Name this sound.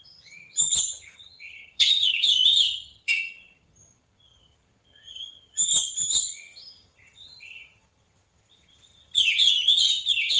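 magpie-robin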